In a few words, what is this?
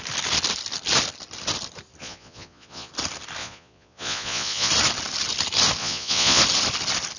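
vegetation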